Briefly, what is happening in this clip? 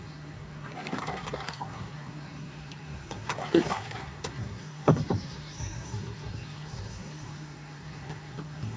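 Canoe paddling on a lake: scattered paddle splashes and knocks against the hull.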